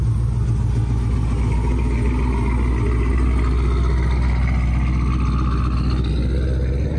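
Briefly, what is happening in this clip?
A loud car engine running close by.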